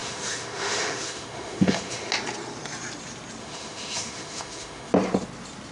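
Makeup products and tools being handled: soft rustling with a few light clicks and knocks, a pair a little past one and a half seconds in and another pair near the end.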